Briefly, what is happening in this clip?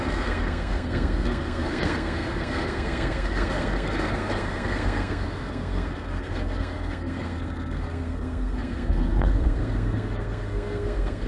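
Car pulling away from a standstill and accelerating through the gears.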